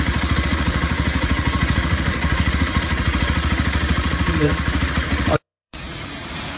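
Bajaj Pulsar 200 NS single-cylinder engine idling steadily with an even, regular exhaust pulse. This is its stock exhaust sound, with the brass plug sealing the hole drilled in the exhaust so no gas escapes. The sound cuts off suddenly about five and a half seconds in, giving way to a quieter background.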